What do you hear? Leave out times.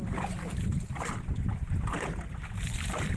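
Strong wind buffeting the microphone, a constant choppy low rumble.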